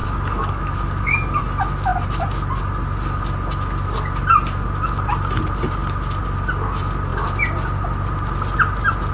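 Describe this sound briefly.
Maltese puppies playing: claws clicking and pattering on a tile floor, with a few short high whimpers.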